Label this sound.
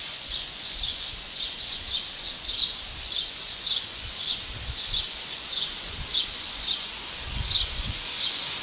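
chirping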